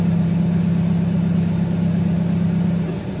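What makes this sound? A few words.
machine hum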